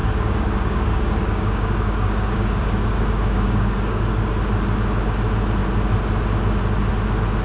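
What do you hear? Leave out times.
A steady, low mechanical drone of a motor or machine running at an even pitch and level, with no knocks or changes.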